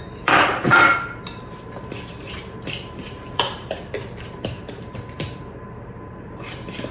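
Two ringing clinks on a glass mixing bowl as brown sugar goes in, then a metal fork clicking and scraping against the glass as it mixes the sugar into the wet batter and breaks up lumps.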